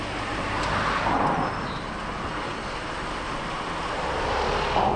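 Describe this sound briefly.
Dodge Durango SUV driving slowly up the road and pulling to a stop nearby, engine running and tyres on asphalt, with a low steady rumble and a few swells of road noise.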